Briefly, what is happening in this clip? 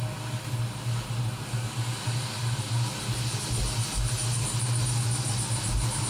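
A steady low rumble with a hiss over it, playing from the launch livestream on a computer.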